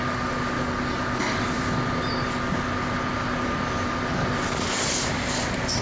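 Inside a Metra Rock Island commuter train car: a steady hum carrying a faint constant tone, a sharp knock about a second in, and a short burst of hiss near the end as the tone cuts off.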